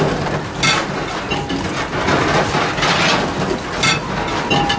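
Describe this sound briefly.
Dishwashing clatter: ceramic plates and metal pots and pans knocking and clinking against each other and the steel sink, in quick irregular knocks.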